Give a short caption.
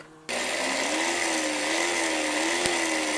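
Electric hand mixer whirring, its pitch wavering up and down.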